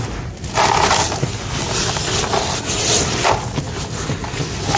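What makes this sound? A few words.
crumbled concrete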